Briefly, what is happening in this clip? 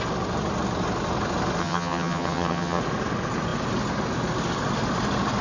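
The diesel engine of a Mitsubishi Fuso Super Great heavy truck idling steadily.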